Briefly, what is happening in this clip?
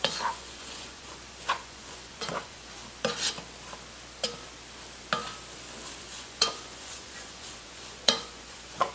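A spatula stirring shredded turkey and onions in a large nonstick pot.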